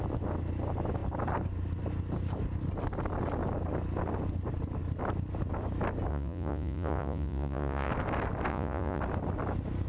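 Quad bike (ATV) engine running steadily while riding over a rough dirt track, with heavy wind buffeting the microphone and frequent short knocks from the jolting ride.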